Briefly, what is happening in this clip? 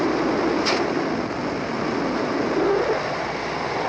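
Cabin noise of a UH-1Y Venom helicopter in flight: the steady drone of its twin turboshafts and rotor with several held whining tones, broken by two brief dropouts.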